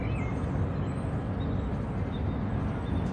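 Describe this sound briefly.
Outdoor harbour ambience.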